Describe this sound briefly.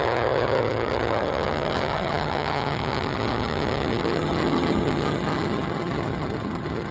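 Jet noise from four Blue Angels F/A-18 Super Hornets' twin turbofan engines flying over in diamond formation.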